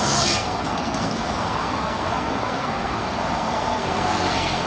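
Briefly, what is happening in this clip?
City road traffic: cars, taxis and motorcycles driving past steadily, with a few vehicles passing close.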